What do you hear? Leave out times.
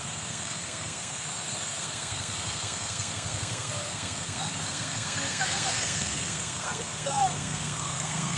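Steady outdoor rushing noise with a few faint voices.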